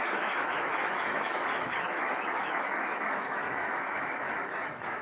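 Audience applauding steadily, the clapping beginning to thin out near the end.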